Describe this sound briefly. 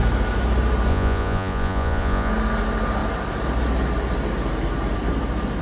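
South Western Railway diesel multiple-unit train running out along the platform: a steady low engine drone and wheel rumble that slowly fade as the train draws away.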